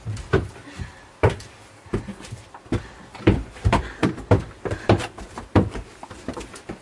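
Several people's footsteps going down steep wooden stairs: a string of irregular knocks, about one every half second to second.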